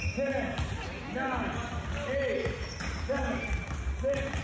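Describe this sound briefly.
A basketball bouncing on a hardwood gym floor during play.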